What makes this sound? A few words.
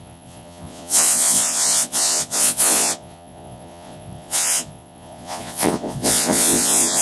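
spray gun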